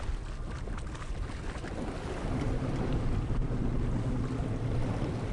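Wind buffeting the microphone aboard a small open boat at sea, with the sound of choppy water around the hull; the low rumble cuts off sharply near the end.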